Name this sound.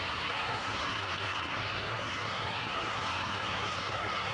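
engine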